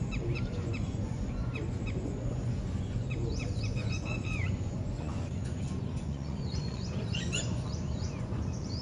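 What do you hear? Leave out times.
Several birds chirping and calling, with many short high chirps in quick series throughout.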